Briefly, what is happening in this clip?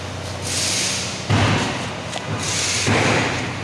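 Workshop noise.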